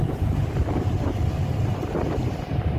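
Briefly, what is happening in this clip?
Wind buffeting the microphone aboard a moving boat, over the steady low run of the boat's engine and the wash of choppy water against the hull.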